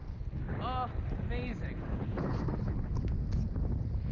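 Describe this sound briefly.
Wind rushing over the microphone while skiing downhill, with skis sliding over fresh snow.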